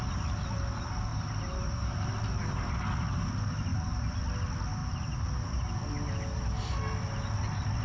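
Steady high-pitched drone of field insects, with faint short chirps above it and a low rumble underneath.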